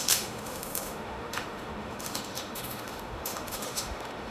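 Boiled small crab and crawfish shells being cracked and picked apart by hand and eaten from: a scattered series of sharp cracks and clicks, several close together in the first half-second.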